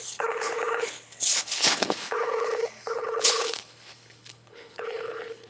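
Skype's outgoing call tone playing from a phone's speaker while the call goes unanswered: a pulsing tone in pairs of short beeps, repeating about every two and a half seconds. A few brief handling clicks about one and a half seconds in.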